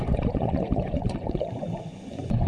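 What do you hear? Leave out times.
Scuba diver's regulator exhaust.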